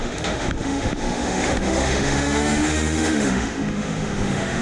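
A motorcycle passing close by: its engine note climbs steadily and grows louder, then drops in pitch about three and a half seconds in as it goes past, and fades.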